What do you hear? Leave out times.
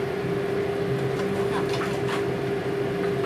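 Steady hum of a running kitchen appliance over the stove.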